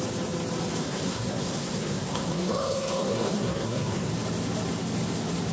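Combine harvester running while harvesting soybeans, heard from inside the cab: a steady machine drone with a whine that jumps up in pitch about two and a half seconds in and slowly sinks back.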